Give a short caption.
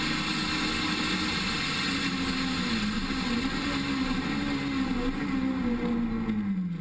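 Rally car engine running hard at high revs on a special stage, recorded from the cockpit, its pitch stepping at gear changes.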